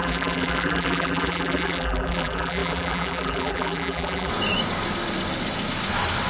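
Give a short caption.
VAZ-2109 petrol engine heard from inside its own engine bay while the car is driven.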